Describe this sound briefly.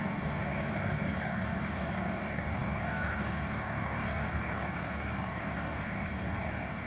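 TYM T394 compact tractor's diesel engine running steadily as the tractor is driven slowly.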